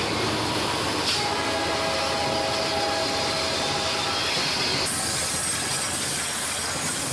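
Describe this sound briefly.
GM GT22 diesel-electric locomotive sounding its horn as it approaches.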